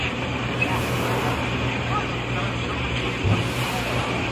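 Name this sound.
car engine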